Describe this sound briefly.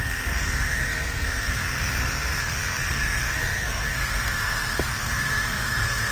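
Electric hair clippers buzzing steadily as they shave a patient's head down to the scalp.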